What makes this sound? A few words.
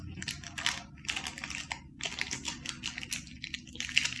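plastic bag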